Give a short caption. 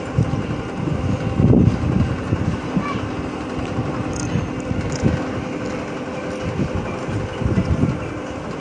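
A rotating amusement ride in motion: a steady mechanical hum with wind buffeting the microphone as it swings round, over faint voices.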